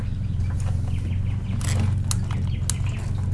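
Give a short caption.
Clicks and knocks from working the fuel line connector off a Royal Enfield Hunter 350's fuel tank and lifting the tank.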